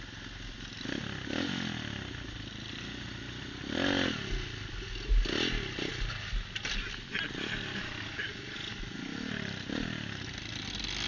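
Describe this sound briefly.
A 125cc pit bike engine revving up and down as it is ridden over rough ground, with rattles and knocks from the bike and wind buffeting the microphone.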